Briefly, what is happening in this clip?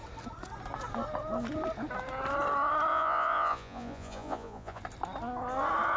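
Backyard chickens clucking.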